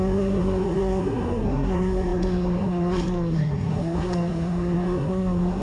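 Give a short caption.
Off-road vehicle's engine running at fairly steady revs.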